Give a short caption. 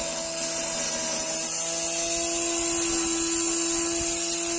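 Homemade electric grass cutter built on an angle grinder motor, running steadily with a hum and a high whine.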